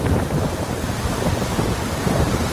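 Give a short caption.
Wind buffeting the microphone over the churning, rushing wake water behind a fast-moving boat, with a steady low rumble.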